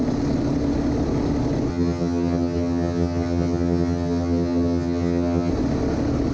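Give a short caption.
PZL M-18B Dromader's nine-cylinder radial engine and propeller running steadily in flight, heard from inside the cockpit as a loud, even drone.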